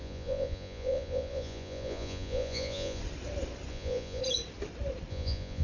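A dove cooing in short, low, arched notes, roughly two a second and irregularly spaced, that stop about four and a half seconds in. A few brief high bird chirps come in the middle, over a low rumble.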